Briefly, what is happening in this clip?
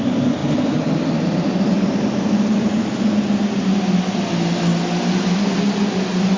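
Turbocharged diesel engine of a Light Limited Super Stock pulling tractor running loud and steady at high revs.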